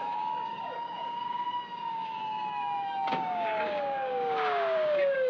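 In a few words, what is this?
police siren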